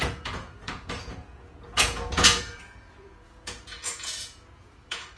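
Metal clinks and clunks of a motorcycle carrier rack's J-hook assembly being fitted by hand against the crossbar: a run of knocks, the loudest pair about one and a half seconds in, then a few lighter ones.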